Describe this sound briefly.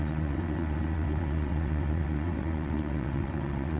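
Steady cabin noise inside a Boeing 737-800 in flight: the deep drone of its CFM56-7B engines and the rush of air past the fuselage.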